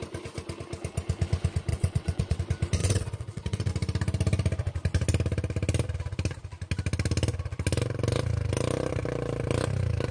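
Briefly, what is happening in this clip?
Suzuki Raider J 110 motorcycle's single-cylinder four-stroke engine idling.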